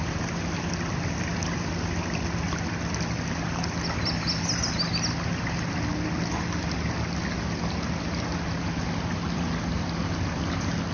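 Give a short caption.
Steady rush of Mill Creek's water flowing over its rocky bed.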